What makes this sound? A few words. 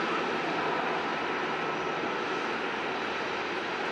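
jet airliner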